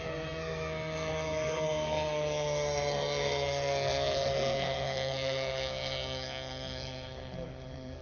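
RC model airplane flying overhead, its motor and propeller making a steady buzzing drone. The drone grows louder as the plane passes close, then drops slightly in pitch and fades as it flies away.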